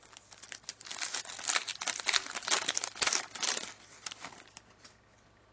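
Plastic-foil wrapper of a 2011-12 Elite hockey card pack crinkling and tearing as it is opened by hand; the rustling crackle peaks in the middle and dies away about four and a half seconds in.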